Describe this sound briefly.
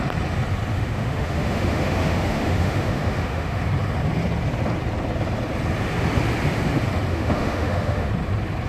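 Small waves washing up a concrete boat ramp, with wind buffeting the microphone and a low engine running underneath.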